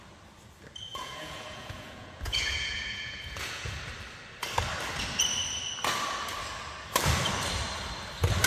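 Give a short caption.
Badminton doubles rally.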